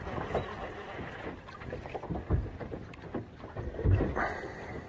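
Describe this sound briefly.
Sea water lapping against a small boat's hull, with wind buffeting the microphone in uneven gusts and a few small handling clicks.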